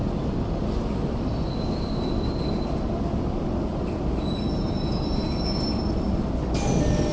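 Hibiya Line subway train heard from inside the car, braking into a station: a steady rumble from the running gear, with thin high wheel or brake squeals twice. A sharper, higher squeal starts near the end and slides down in pitch as the train comes to a stop.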